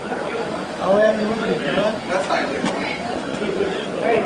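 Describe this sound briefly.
Radio-controlled monster trucks racing, their motors whining up and down in pitch over crowd chatter.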